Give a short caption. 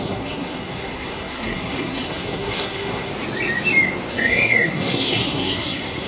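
Songbirds singing.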